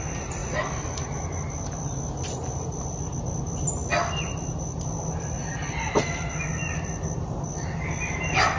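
Baby squirrel sucking puppy milk from the sipper tube of a hanging feeding bottle, heard as a few faint, short clicks spread across several seconds. Under it there is a steady low hum and a faint high pulsing tone.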